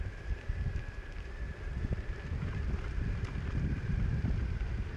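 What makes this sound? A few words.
wind noise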